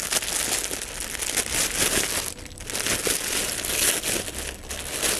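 Clear plastic packaging bag crinkling as it is handled and opened, with a short lull near the middle.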